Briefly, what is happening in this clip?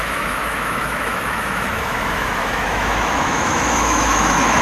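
Road traffic: cars driving past close by on a town street, with steady tyre and engine noise that swells and fades as each one passes, several times over.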